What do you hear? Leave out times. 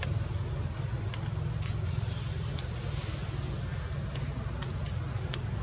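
A steady high-pitched insect chorus with a fast pulsing buzz, over a low steady rumble.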